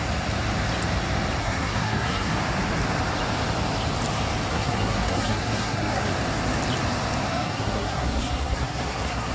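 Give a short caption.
Ambulance engine running in the station bay.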